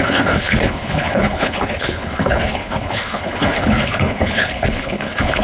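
Puppies gnawing and chewing raw meat on the bone, with irregular small crunches and clicks as they tear and crush it; one louder crunch about half a second in.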